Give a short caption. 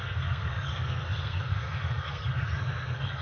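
Outdoor ambience at an eagle nest: birds singing in the background, with scattered chirps and a trill, over a steady low rumble.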